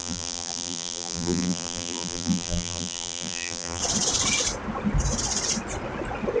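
A small part being rubbed by hand on a sheet of sandpaper: a steady, high-pitched scratchy hiss lasting about four and a half seconds, then a shorter stretch of rubbing about a second later.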